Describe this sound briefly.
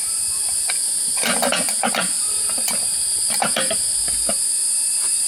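Steady high-pitched drone of forest insects.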